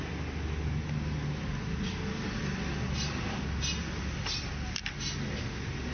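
Screwdriver scraping and clicking against the metal contact-breaker plate and points inside a car distributor: a handful of short scrapes between about two and a half and five seconds in. A steady low engine rumble runs underneath.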